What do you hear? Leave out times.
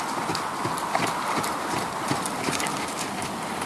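Hoofbeats of a ridden mare trotting on sand arena footing, a steady run of soft hoof strikes.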